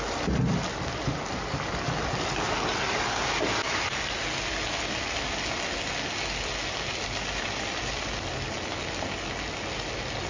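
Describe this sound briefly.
A pot of curry sizzling steadily while it is stirred with a metal spoon, with a few sharp clicks of the spoon against the pot.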